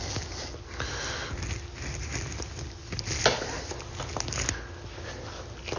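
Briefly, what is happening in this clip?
Fleshing knife scraping meat and membrane off a fox pelt on a wooden fleshing beam, in irregular strokes.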